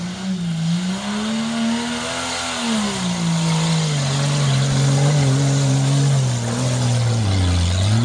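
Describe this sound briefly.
Jeep Cherokee's engine revving hard and easing off as it drives off-road through mud, the pitch climbing and falling several times.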